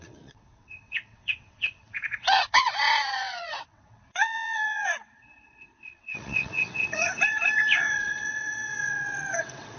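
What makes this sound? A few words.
rooster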